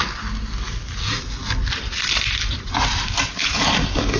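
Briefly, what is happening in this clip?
Masking tape being peeled off a painted wooden panel: a run of short, crackling rips at irregular intervals, with the peeled strips crumpled in the hand.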